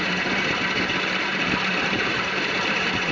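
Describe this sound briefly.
Cushman three-wheeled stand-up vehicle driven flat out: a steady mechanical drone with a high whine over a low hum.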